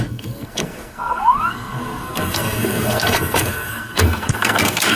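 A run of sharp clicks and knocks over a low steady hum, with a short rising squeak about a second in.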